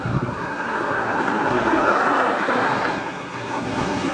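Gusty wind buffeting the microphone, a rushing noise over a fluttering low rumble that builds to a peak about two seconds in and then eases off.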